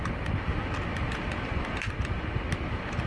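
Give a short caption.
Small clicks and taps from handling a hard drive and its optical-bay drive caddy as the drive is seated.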